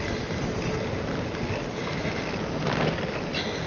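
Bicycle riding along a trail: a steady rushing of wind buffeting the microphone over the rolling of the tyres, with one brief sharp knock about three seconds in.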